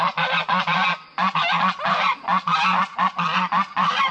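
A pair of domestic geese honking in a fast run of short, loud honks, with a brief pause about a second in. It is the threat honking of a goose pair facing a person close by.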